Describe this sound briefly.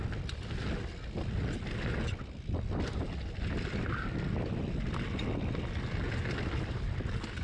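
Wind buffeting a rider's action-camera microphone during a fast mountain-bike descent, over the continuous rumble of knobby tyres rolling on a dry dirt trail. Frequent knocks and clicks from the Specialized Stumpjumper's chain and frame rattling over bumps.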